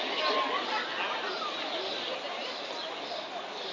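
Indistinct chatter of several people talking in the background, with no words clear.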